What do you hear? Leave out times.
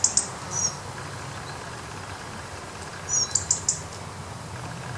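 Small birds chirping.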